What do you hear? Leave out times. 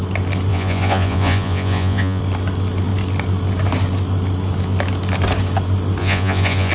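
Roasted flaked almonds rustling and crunching lightly as they are picked from a plastic tub and pressed by hand onto the side of a cake. The rustling is densest in the first two-thirds and thins out later. A steady low hum runs underneath.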